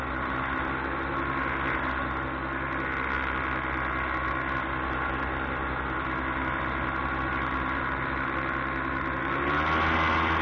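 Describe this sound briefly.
Paramotor engine and propeller running steadily in flight.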